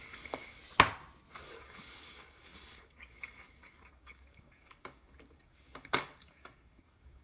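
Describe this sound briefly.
Tableware handling during a meal.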